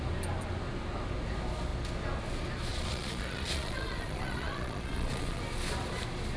忠孝黃昏市場, Zhongli Dist. - walking through the traditional market
Traditional market, traffic sound
Zhongli District, Taoyuan City, Taiwan, 1 August